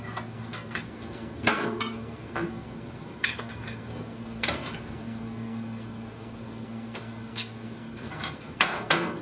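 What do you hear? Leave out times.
Irregular sharp metal-on-metal clinks and taps as a screwdriver and pry bar work at the rear axle sleeve of a Polaris Scrambler ATV, over a steady low hum.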